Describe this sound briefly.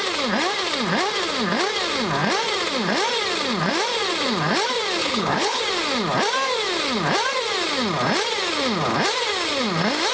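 Nitro engine of an XRAY RC buggy revved again and again in quick throttle blips.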